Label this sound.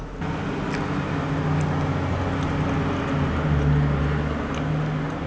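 eating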